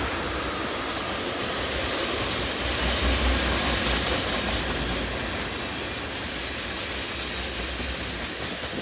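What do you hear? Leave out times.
Freight train tank cars rolling past, their wheels rumbling steadily on the rails.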